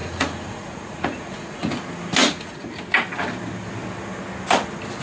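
Plastic filament guide tubes being pushed and clicked into their clips on the back of a 3D printer's case: about six short sharp clicks and knocks, the loudest about two and a half seconds in, another about a second later and one near the end.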